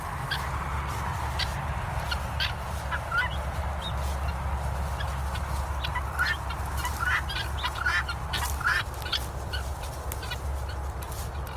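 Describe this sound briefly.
A flock of 15-week-old guinea fowl calling, many short scattered chirps over a low steady rumble.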